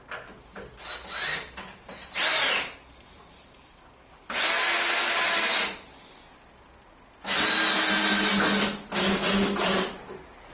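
Cordless drill with a crosshead bit driving long wood screws into timber. There is a short run about two and a half seconds in, then two longer runs of over a second each, then a few brief bursts near the end.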